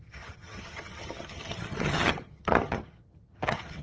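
Clear plastic wrap over a table crinkling and rustling under hands rubbing and pressing on it, building over about two seconds, then two sharper crackles about a second apart.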